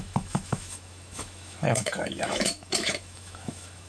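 Fingers tapping on a carpeted floor to call a cat: a quick row of sharp clicks, about five a second, then about two seconds in a few rougher scratchy scrapes.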